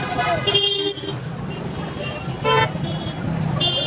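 Busy street traffic with engines running, and a short vehicle horn toot about two-thirds of the way in, the loudest sound here.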